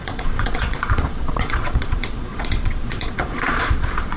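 Computer keyboard and mouse clicking in irregular taps, several a second, as shortcut keys are pressed while editing a 3D mesh.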